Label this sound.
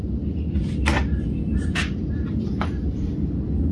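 bird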